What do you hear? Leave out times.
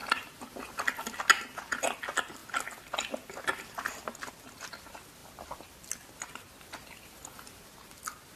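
Close-miked mouth sounds of eating cheese tteokbokki.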